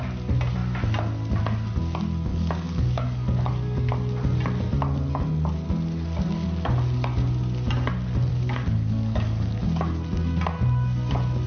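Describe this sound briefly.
Wooden spatula stirring and scraping fried rice with shrimp and sausage in a nonstick frying pan, with many quick taps of the spatula on the pan over the sizzle of frying.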